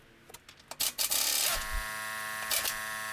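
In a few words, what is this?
impact wrench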